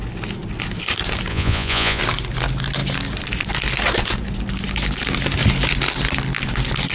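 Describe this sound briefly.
Trading-card pack wrappers being torn open and crinkled by hand, one pack after another: a continuous run of irregular crackling rips and rustles.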